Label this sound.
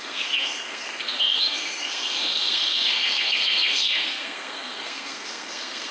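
bird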